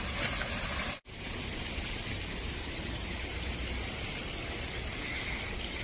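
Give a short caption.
Steady splashing rush of a small spout of water falling into a garden pond.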